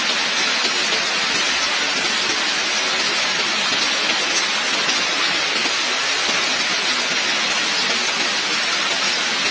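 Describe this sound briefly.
Heavy rain falling steadily: an even, unbroken hiss with no thunder and no single sounds standing out.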